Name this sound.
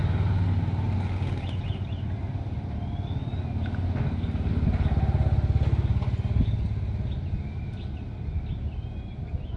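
traffic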